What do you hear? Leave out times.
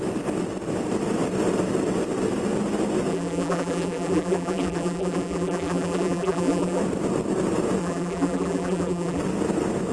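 Steady running noise of a car driving along a road, heard from inside the cabin: engine hum and tyre and road rumble, with no sudden changes.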